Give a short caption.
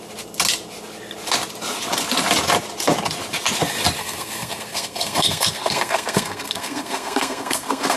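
Utility knife cutting cardboard packaging while the cardboard insert is pulled and rustled, with scattered sharp clicks and knocks.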